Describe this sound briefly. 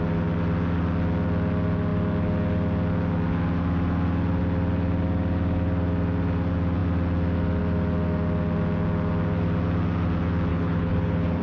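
Paramotor engine running steadily at constant throttle: one unchanging drone with no rise or fall in pitch.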